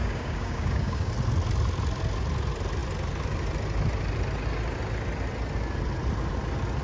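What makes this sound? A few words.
tractor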